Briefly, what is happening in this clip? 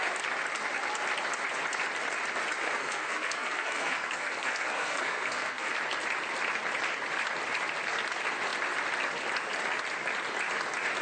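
Audience applauding.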